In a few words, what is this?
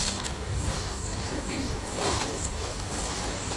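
footsteps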